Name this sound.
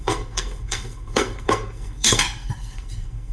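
spoon in pot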